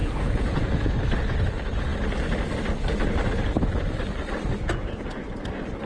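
Mountain bike ridden over a dirt trail, picked up by a bar- or body-mounted camera: steady rumble of knobby tyres on dirt, the bike rattling over the rough ground, with a few sharp clicks and knocks about five seconds in.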